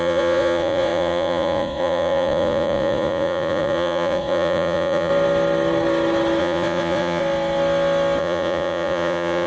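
Xhorse Condor XC-Mini Plus automatic key cutting machine milling a high-security double-sided key: a steady motor whine made of several tones whose pitch shifts now and then as the cutter moves along the blade, with brief dips about 1.5 and 4.5 seconds in.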